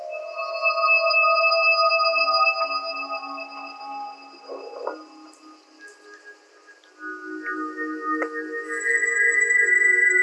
Hlevnik, Dobrovo v Brdih, Slovenia - BIOACOUSTICS SOUNDS OF OLIVES & OLIVE TREE
Bio Acoustics Sound Recordings Of Olive Tree in Hlevnik, Goriska Brda in the hot summer afternoon in July 2020. I recorded the session of Olive Tree Bio Data Recording Signals.
Ableton Live Software
BioData Recording Device
Slovenija, July 2020